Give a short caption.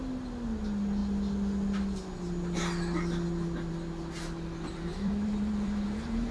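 Renault Agora city bus heard from the driver's cab on the move.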